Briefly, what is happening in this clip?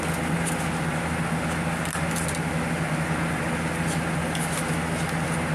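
Laminated paper cards being handled and flipped through.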